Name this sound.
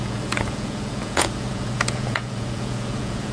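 raindrops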